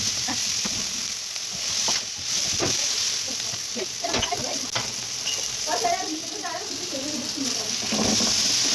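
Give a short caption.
Diced onions and garlic sizzling in oil in a wide aluminium frying pan, with a wooden spoon stirring and now and then knocking against the metal.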